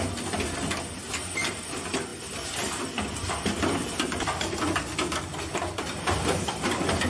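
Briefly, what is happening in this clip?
Automatic assembly machine running, its pneumatic cylinders and grippers clacking over and over in a dense, irregular clatter.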